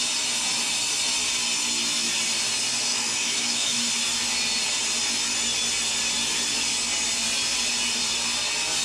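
Workshop machinery running steadily: a constant whirring noise with a low hum underneath and no cutting.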